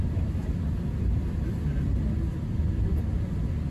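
Steady low rumble inside a vehicle in motion, with no distinct events standing out.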